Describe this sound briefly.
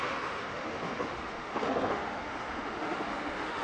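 Vehicles passing along the street, two swells of tyre and engine noise that rise and fade.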